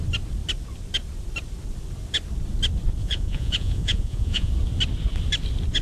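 Prairie dog barking its alarm call: a steady series of short, sharp, high chirps, about two a second.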